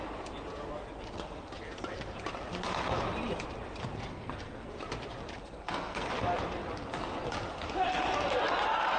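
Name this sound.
badminton racket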